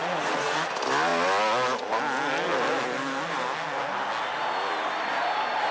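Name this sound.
motorcycle engine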